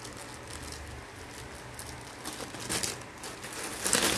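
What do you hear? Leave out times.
Clear plastic packaging crinkling and rustling as it is handled and cut open with scissors. The rustling is irregular.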